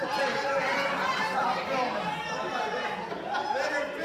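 Several people talking over one another in a group discussion: overlapping, indistinct chatter.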